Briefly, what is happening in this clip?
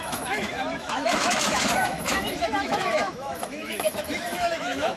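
Several men's voices talking and calling out.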